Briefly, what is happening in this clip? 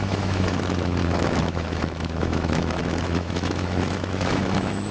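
Electric motor and propeller of a ParkZone T-28 Trojan RC plane, heard close up from on board, running at a steady high whine.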